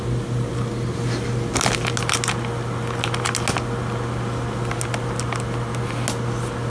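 Scattered small clicks and crinkles from hands handling close to the microphone, the loudest about two seconds in, over a steady low hum.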